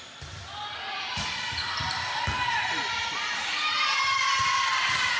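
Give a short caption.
Indoor volleyball rally: the ball is struck and thuds on the hard gym floor, sneakers squeak in short arcs on the court, and players shout.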